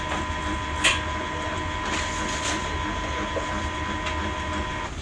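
Epson L1300 inkjet printer's mechanism running with a steady motor whine, with one sharp click about a second in; the whine stops shortly before the end.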